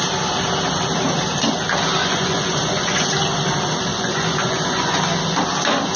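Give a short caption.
Hot oil bubbling and sizzling gently in a kadai after deep-frying pieces of sweet maida dough, over a steady low hum.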